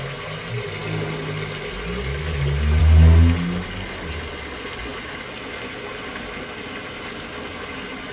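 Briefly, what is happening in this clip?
Tap water pouring steadily into a partly filled sink basin.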